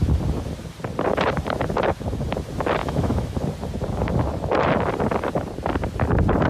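Strong gusting wind buffeting the phone's microphone: a loud, low rumble that surges and drops irregularly with each gust.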